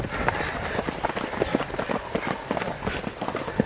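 Footfalls of several fell runners running past on a dry dirt hill path: many short, irregular, overlapping steps.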